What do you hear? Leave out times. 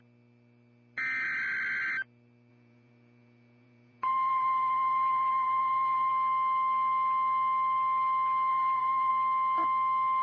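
Emergency Alert System broadcast.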